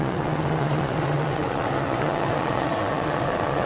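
Jeep Grand Cherokee's engine running steadily at a slow crawl as the SUV creeps down over rocks, a constant low hum with no revving.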